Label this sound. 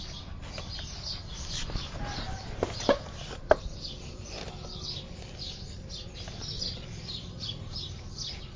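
birds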